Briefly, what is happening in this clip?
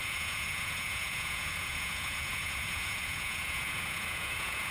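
Steady rush of wind over a helmet-mounted camera's microphone as the parachutist descends under an open canopy.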